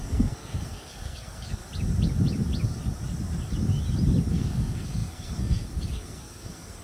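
Birds chirping in quick runs of short, high, falling notes over an uneven low rumble of wind gusting on the microphone; the wind rumble is the loudest sound.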